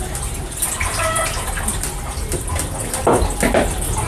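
Water splashing and pouring in a plastic basin as bowls are washed by hand and water is scooped with a dipper, with three loud splashes in the second half.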